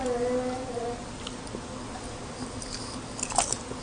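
Close-miked mouth sounds of eating pancake by hand: soft chewing with a few sharp wet smacks and clicks, the loudest about three and a half seconds in and again near the end.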